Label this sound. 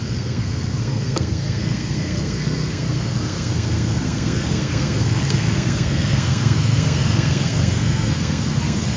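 background noise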